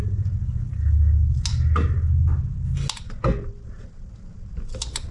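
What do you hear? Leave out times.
Plastic bottle of Slime tire sealant being squeezed by hand, its sides giving a scattered series of sharp clicks and crackles as sealant is pushed through a hose into a motorcycle tire's valve stem.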